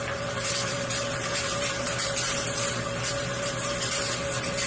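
A steady electrical hum with a few scattered light clicks, from a ball knocking around inside a plastic three-tier ball-track cat toy as a cat paws at it.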